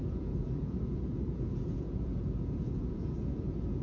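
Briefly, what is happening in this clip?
Steady low rumble of an airliner's engines heard inside the passenger cabin, with a faint steady tone above it.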